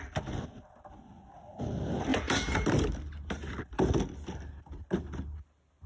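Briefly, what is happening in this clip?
Skateboard wheels rolling.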